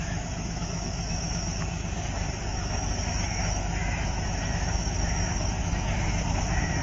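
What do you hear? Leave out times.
Low rumble of an approaching diesel locomotive and train, growing steadily louder.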